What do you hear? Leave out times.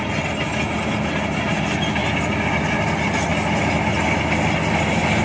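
SHANTUI crawler bulldozer's diesel engine running as it works a pile of soil.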